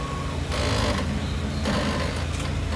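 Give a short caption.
Lifted Jeep Wrangler's engine running low and steady as it crawls over rock and a log.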